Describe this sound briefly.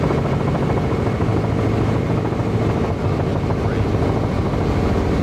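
Robinson R44 Raven helicopter heard from inside the cabin: its main rotor and six-cylinder Lycoming piston engine run in a steady, loud drone as it comes in to land.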